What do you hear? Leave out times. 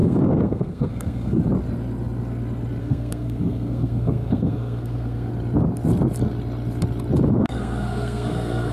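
An FK9 ultralight's propeller engine running steadily at low power as it taxis on the runway.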